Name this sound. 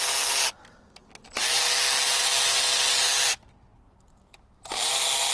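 cordless ratchet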